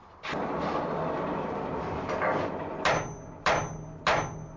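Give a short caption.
Hand hammer striking glowing wrought iron and steel on an anvil during forge welding.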